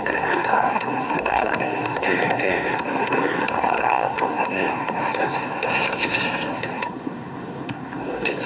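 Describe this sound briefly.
Playback of an earlier recording through a small handheld device's speaker: a quick, regular run of taps with a voice sounding along over them.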